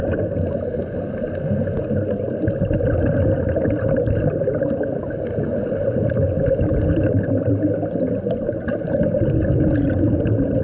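Underwater ambience picked up by the diving camera: a steady low rushing rumble with faint scattered clicks.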